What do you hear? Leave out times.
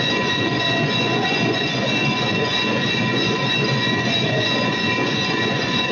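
Temple bells clanging without a break in a rapid, steady din, with several ringing metal tones held over the striking, as is usual while an aarti is performed.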